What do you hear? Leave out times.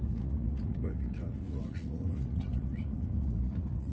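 Steady low rumble of a car's engine and tyres on pavement, heard from inside the cabin while driving.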